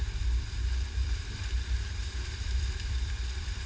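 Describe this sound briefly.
Cyclone no-till manure injector working through corn stalks behind a manure tanker: a steady mechanical drone with the rattle and churn of the coulter blade cutting stalks and soil.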